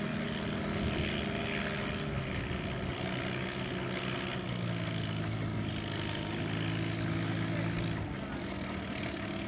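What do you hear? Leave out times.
Oliver farm tractor's engine working hard under load while pulling a weight-transfer sled, running at a steady pitch.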